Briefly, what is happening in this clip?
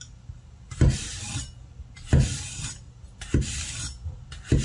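Large cleaver-style knife slicing a zucchini lengthwise on a wooden cutting board. Hissing strokes as the blade draws through the flesh are broken by over a dozen sharp knocks of the blade on the board, at irregular spacing.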